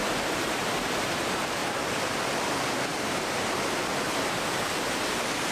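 Waterfall: a steady, loud rush of falling water.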